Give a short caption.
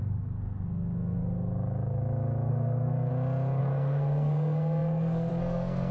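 2023 Toyota GR86's 2.4-litre flat-four engine through a straight-piped exhaust, heard from inside the cabin, pulling under acceleration.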